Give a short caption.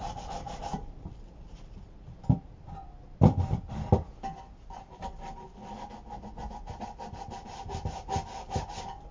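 Sandpaper rubbed by hand on the sheet-metal coil cover of a lawnmower engine, in quick back-and-forth strokes.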